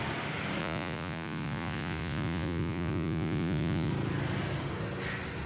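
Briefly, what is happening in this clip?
Road traffic noise of cars passing close by, a continuous rush that swells and fades.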